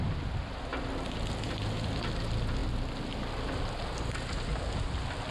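Water drops falling from a wet rock overhang onto the roof of a slowly moving vehicle, scattered drop hits over a rain-like hiss. The vehicle's engine hums low underneath.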